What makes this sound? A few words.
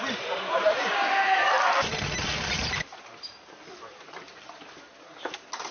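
voices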